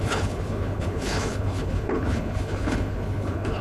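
Soft rustling of a non-woven fabric protective bag being pulled off a small metal PC case, with a few light knocks and clicks as the case is handled.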